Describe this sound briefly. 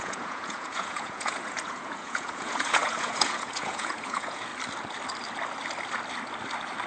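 Shallow meltwater runoff running steadily over concrete.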